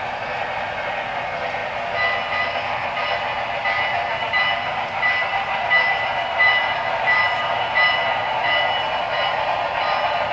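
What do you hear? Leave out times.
Paragon3 sound decoder in an HO scale Norfolk & Western Y6b 2-8-8-2 steam locomotive model, playing steam sounds through its speaker.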